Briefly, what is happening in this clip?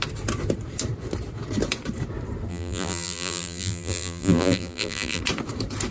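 Hands rustling and crinkling a folded nonwoven paper sheet while fitting it into a 3D-printed plastic mask clip, with scattered sharp clicks and taps from the plastic parts among the rustles.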